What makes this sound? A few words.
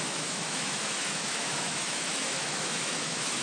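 fountain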